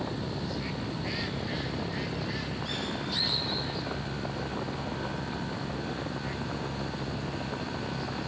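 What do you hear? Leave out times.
Homemade radio-controlled seaplane's motor and propeller running steadily as the plane taxis on the water.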